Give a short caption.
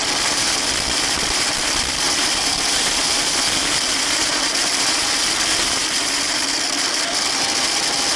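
Electric motor and propeller of an FPV model aircraft running steadily, a dense whirring hiss with a steady high whine, heard through the onboard camera's microphone.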